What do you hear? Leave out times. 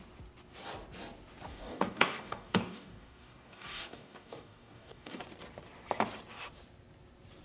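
Cardboard Google Pixel 6 packaging being handled on a desk: the box and paper inserts sliding and rubbing, with sharp taps as pieces are set down, in a string of short scrapes and clicks at irregular intervals.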